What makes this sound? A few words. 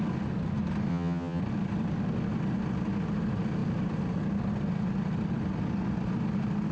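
kart engine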